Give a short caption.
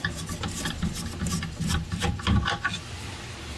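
Screwdriver turning out a small screw from the CD player's mechanism.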